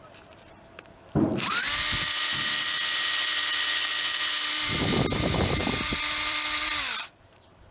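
Makita cordless impact driver's motor run without load: it spins up about one and a half seconds in, holds a steady high whine for about six seconds, then winds down. A brief rattle joins it about four and a half seconds in.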